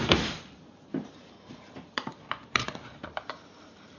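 Kitchenware being handled on a wooden cutting board: a short burst of noise at the start, then a scatter of light clicks and knocks as a can and utensils are picked up.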